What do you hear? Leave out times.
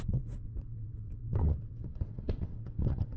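Handling noise: irregular clicks, taps and knocks as a camera is moved and wires and small parts are handled on a wooden desk.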